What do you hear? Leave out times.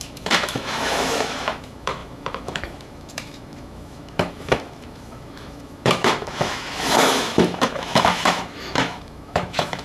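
Mobile phones being handled and set down one after another on a table: a series of sharp clacks, with several stretches of rustling and crinkling as plastic is handled.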